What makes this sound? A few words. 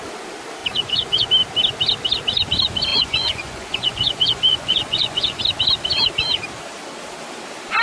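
bird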